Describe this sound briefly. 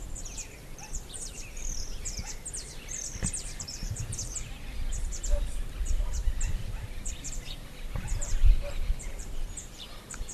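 Outdoor rural ambience.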